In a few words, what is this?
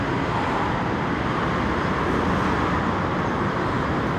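traffic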